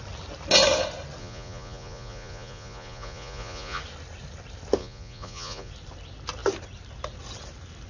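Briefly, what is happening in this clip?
A perforated metal skimmer ladle stirs a thick bitter gourd curry in a metal pot, giving scattered clinks and scrapes of metal on metal.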